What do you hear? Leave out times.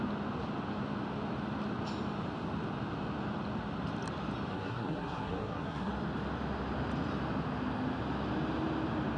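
Steady din of city traffic and construction machinery with a low hum.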